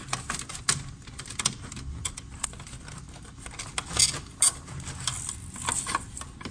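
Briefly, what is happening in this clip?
Irregular clicks, knocks and rustles of computer cables and a monitor being handled on a wooden desk while a screen is plugged in, over a steady low hum.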